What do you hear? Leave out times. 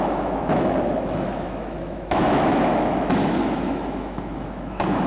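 Padel rally: the ball struck by solid, stringless padel rackets and bouncing off the court, about six sharp pops in all, each ringing on in the echo of the enclosed indoor court. Short high squeaks come between the hits.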